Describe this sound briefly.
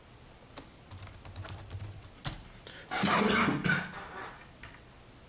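Computer keyboard typing: scattered keystrokes entering a password.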